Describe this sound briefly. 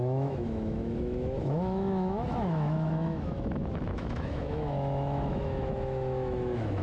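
Sand buggy's engine heard from the cockpit while driving over dunes.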